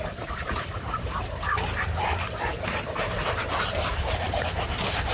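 Several dogs on leashes making short, high vocal sounds at irregular intervals, over a steady low rumble.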